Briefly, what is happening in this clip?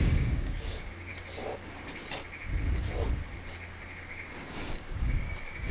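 Paper being handled and rustled in a series of short, irregular scratchy strokes, over a steady low hum.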